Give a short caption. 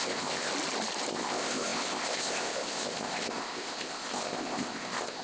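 Shallow stream running over stones, with irregular splashes of feet wading through the water.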